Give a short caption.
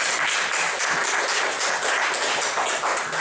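Audience applauding.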